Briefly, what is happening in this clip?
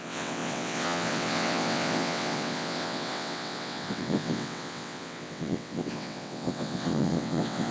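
Ocean surf: small waves breaking and washing up the sand.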